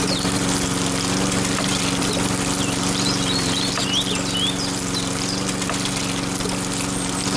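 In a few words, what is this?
toy motor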